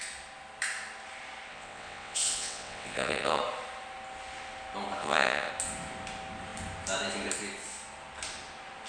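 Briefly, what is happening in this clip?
A few sharp clicks and knocks from a hand tool and wiring being handled at a wall electrical box, with cutting pliers working a wire end. Short voice sounds come and go over a steady background hum.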